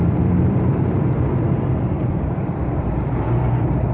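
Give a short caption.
Engine and road noise inside a lorry's cab while driving, growing louder as the vehicle builds speed.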